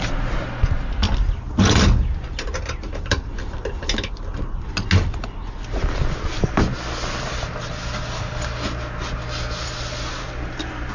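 Handling noises: scattered clicks and knocks, with one loud knock about two seconds in, over a steady low hum.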